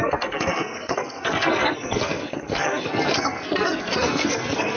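Gunfire: many irregular sharp cracks in quick succession, with wind noise on the phone's microphone.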